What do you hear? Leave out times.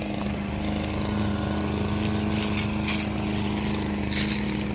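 Small petrol engines running steadily as grass is mowed: a walk-behind lawn mower and brush cutters.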